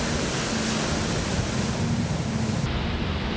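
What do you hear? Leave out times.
Ocean surf.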